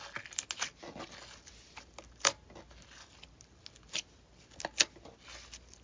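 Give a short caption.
Clear slime packed with small green seed and bugle beads being pressed, stretched and folded by hand, giving irregular sharp crackles and sticky pops.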